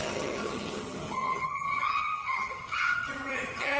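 Congregation reading a Bible verse aloud together, many voices blurred in a large hall. After about a second this gives way to several short, high-pitched cries.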